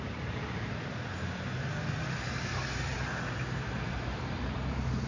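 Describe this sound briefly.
Street traffic: vehicle engines running and passing.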